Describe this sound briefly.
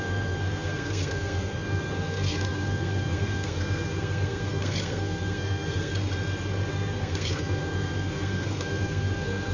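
Laser engraving machine running.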